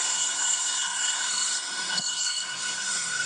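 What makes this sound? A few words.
CNC router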